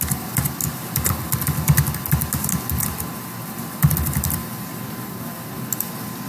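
Typing on a computer keyboard: a quick, uneven run of keystrokes for about four and a half seconds, the last stroke the loudest, then it stops.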